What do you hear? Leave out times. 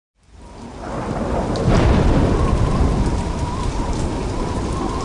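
Thunderstorm ambience: steady heavy rain with a low rumble of thunder.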